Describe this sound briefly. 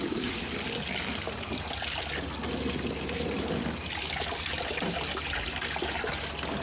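Tap water running steadily from an outdoor wall faucet and splashing into a plastic basin as large green leaves are rinsed under the stream.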